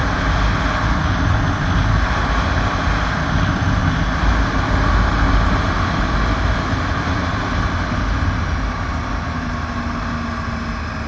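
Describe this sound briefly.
Motorcycle engine running on the road under way, mixed with wind and road noise. The engine note rises and falls with the throttle.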